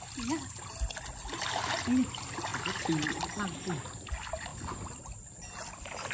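Muddy pond water sloshing and splashing as people wade through it and grope for fish by hand. A few brief voice sounds come through over it.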